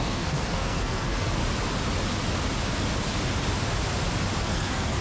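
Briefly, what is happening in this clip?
Muddy water rushing down a rocky gorge and spilling over a small waterfall, a loud, steady, even rush.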